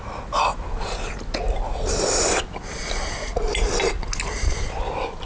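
A man chewing a mouthful of hot braised red pepper, with short puffs of breath through an open mouth because it is too hot, and a few small mouth clicks.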